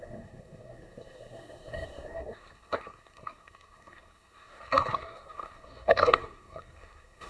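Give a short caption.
Muffled underwater noise recorded by a diving camera, with gurgling.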